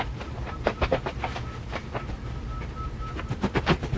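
Quilted comforter being spread and smoothed over a bed by hand: a run of soft rustles and light knocks, bunched about a second in and again near the end.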